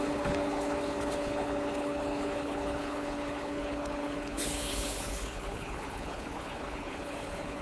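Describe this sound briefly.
CSX diesel locomotives passing close by: engines running with a steady droning tone over a rumble, slowly fading as the units pull away.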